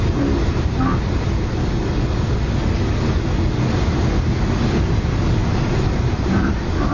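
Metrorail Class 10M5 electric multiple unit approaching along the line: a steady, loud rumble with no break, with a few short higher-pitched snatches over it.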